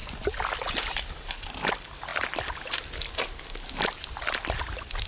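Steady high-pitched drone of insects, with faint scattered ticks and rustles.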